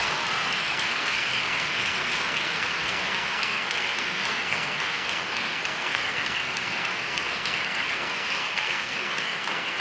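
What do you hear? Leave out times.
Concert-hall audience applauding.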